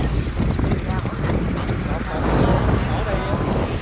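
Motorcycle engines idling, a steady low pulsing rumble, with faint voices over it.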